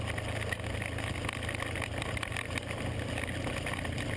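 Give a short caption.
Small off-road vehicle engine running steadily at cruising speed, with a constant low drone and the rumble of tyres rolling over a gravel road.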